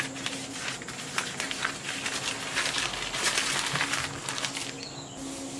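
Paper rustling and crinkling from a tear-off paper palette pad being handled: a used sheet comes away and the fresh sheet is smoothed flat by hand. There is a run of short scrapes and rustles, busiest in the middle.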